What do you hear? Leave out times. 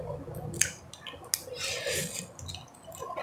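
Close-miked eating of ramen noodles: wet chewing and mouth smacking, with many small sharp clicks.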